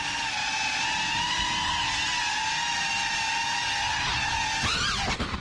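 Cinelog 35 6S cinewhoop FPV drone's motors and ducted propellers whining steadily. About five seconds in, the pitch swings sharply up and down, a few sharp knocks follow, and the motor sound cuts out: the drone has crashed into furniture.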